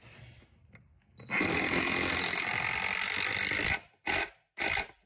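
Power drill with a hex bit driving a construction screw into wooden framing lumber: a steady run of about two and a half seconds, then two short bursts to seat the screw.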